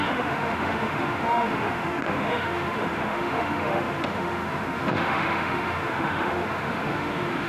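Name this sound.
baseball glove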